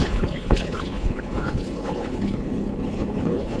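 Wind buffeting the microphone and water against a kayak hull, with a few light knocks in the first two seconds.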